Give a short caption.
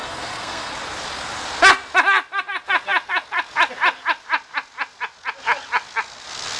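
A steady hiss from the burning pellet of a Poopy Puppy snake firework.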